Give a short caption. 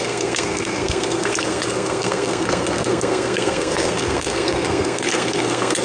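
Eggs frying in a stainless steel pan: a steady sizzle with frequent small pops and crackles.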